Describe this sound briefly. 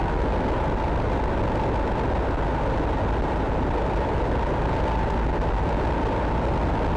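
Armstrong MT500 military motorcycle's single-cylinder four-stroke engine running at a steady speed while riding. It is loud and even, with a steady whine running through it.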